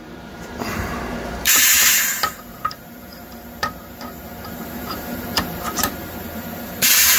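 Pneumatic tool release on a CNC mill spindle, hissing in two short air blasts, about one and a half seconds in and again near the end, as the tool holder is released and seated. Light metallic clicks and taps of the holder being handled come in between.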